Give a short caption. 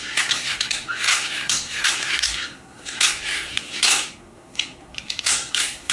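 Small magnetic balls clicking and snapping together as hands join them into a flat sheet: many sharp, irregular clicks.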